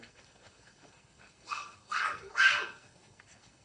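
A dog making three short sounds in quick succession, a little under two seconds in.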